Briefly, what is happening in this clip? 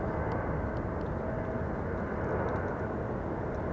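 Marine One presidential helicopter coming in to land and settling onto the ground, its rotor and turbines running with a steady, loud noise.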